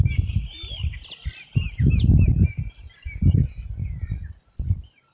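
Small birds chirping, many short rising and falling notes overlapping through the first three seconds or so. Dull low thumps come and go underneath, the loudest about two and a half and three and a half seconds in.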